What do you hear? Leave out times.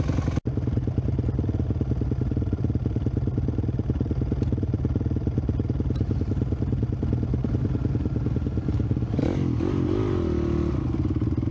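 Honda CRF250X dirt bike's single-cylinder four-stroke engine running steadily as it is ridden, with a quad's engine alongside.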